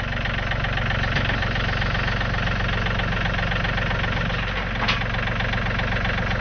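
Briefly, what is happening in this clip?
John Deere 3320 compact tractor's three-cylinder diesel engine running steadily at raised revs.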